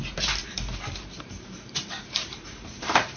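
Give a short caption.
A puppy rolling and wrestling a plush toy on a shag rug: scattered scuffling and rustling.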